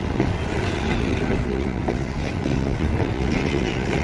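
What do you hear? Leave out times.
Freight train's container flat wagons rolling past at close range: a steady rumble of wheels on rail with scattered clicks over the joints.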